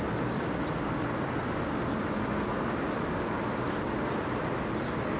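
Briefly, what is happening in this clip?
Freightliner Classic XL semi tractor's diesel engine idling steadily at close range.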